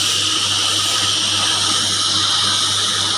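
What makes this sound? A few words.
TIG welder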